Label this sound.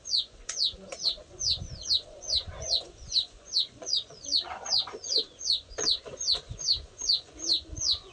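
chick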